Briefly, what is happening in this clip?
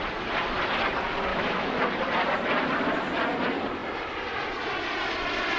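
Canadair CT-114 Tutor jets flying past with their single J85 turbojets.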